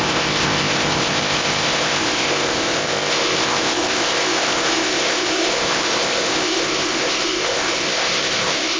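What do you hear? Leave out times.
Skybug RC model plane's motor and propeller heard from a camera mounted under its wing.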